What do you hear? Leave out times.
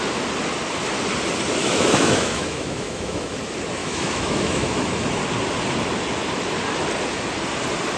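A steady wash of sea waves and wind, with gusts of wind hitting the microphone several times.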